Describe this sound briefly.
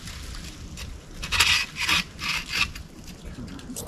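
Hand saw cutting through a thin sapling trunk in rapid, evenly repeated back-and-forth strokes, with a few short pauses.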